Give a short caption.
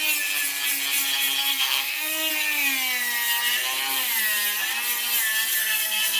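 Dremel rotary tool running at high speed with a 3D-printed helical sanding drum sanding a block of wood: a high motor whine over the rasp of the sanding band. The pitch rises and falls over and over as the drum is pressed into the wood and eased off.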